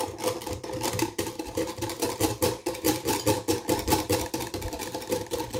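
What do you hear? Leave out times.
Wire balloon whisk beating a thick chocolate batter in a glass bowl: rapid scraping and clicking of the wires against the glass, with the bowl ringing faintly under it. After a short pause, a louder, denser stretch of steady scratchy noise follows as the dry flour and cocoa mixture goes into the bowl.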